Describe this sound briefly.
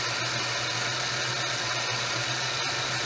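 Ford engine idling steadily with the radiator cap off, drawing water down into a cooling system that had run low.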